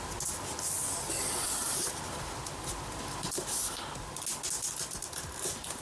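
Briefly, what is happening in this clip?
Plastic shrink wrap on a cardboard phone box crackling and crinkling as it is slit with a hobby knife and peeled away: a run of sharp, irregular crackles and rustles.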